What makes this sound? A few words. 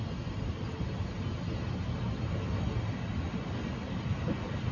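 train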